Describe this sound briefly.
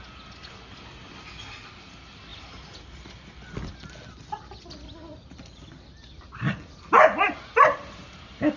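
Puppies yelping and barking in short, separate bursts.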